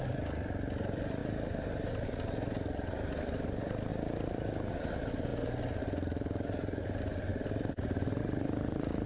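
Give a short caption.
Off-road motorcycle engine running at low speed on a dirt trail.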